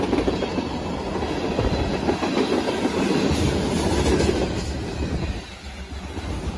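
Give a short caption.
Freight cars of a long mixed freight train rolling past at close range.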